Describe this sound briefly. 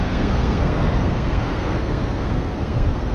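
Rough sea surging and washing against a rocky shore, rising and falling in slow swells, with wind rumbling on the microphone.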